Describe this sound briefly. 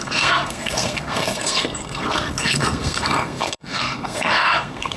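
Close-up chewing, slurping and lip-smacking of people eating saucy chicken curry with their hands, in irregular wet bursts.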